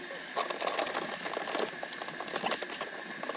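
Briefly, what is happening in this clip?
Water poured over a plastic motorcycle body panel and splashing onto stones as the panel is washed by hand, with scattered small splashes and knocks.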